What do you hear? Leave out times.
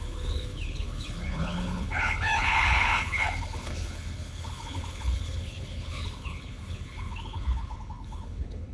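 Birds calling in the background: a string of short repeated calls.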